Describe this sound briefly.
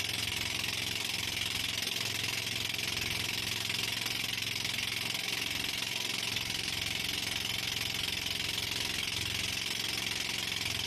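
Motorboat engine running steadily at speed while towing, with a constant rush of water and spray.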